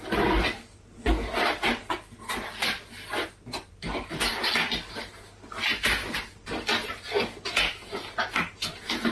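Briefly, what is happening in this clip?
Cardboard shipping box being folded shut by hand: flaps creasing, scraping and tucking in, heard as an irregular string of short knocks and rustles.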